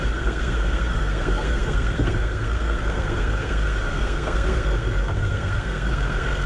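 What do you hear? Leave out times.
Land Rover Discovery 2 driving slowly along a rough dirt track: a steady low engine drone with tyres crunching over gravel, and a constant thin whine above it.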